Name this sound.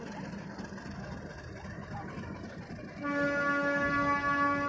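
train horn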